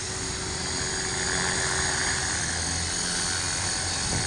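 Align T-Rex 450 electric RC helicopter hovering: a steady high-pitched brushless-motor whine over the low buzz of the rotor, its tone changing slightly about halfway through. The owner says the speed controller makes the motor pulse in RPM, causing a tail wag.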